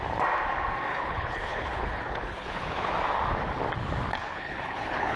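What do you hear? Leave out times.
Ice-hockey skates scraping and gliding on the ice, heard close up from the skating player, with scattered sharp knocks of sticks and puck and occasional voices on the ice.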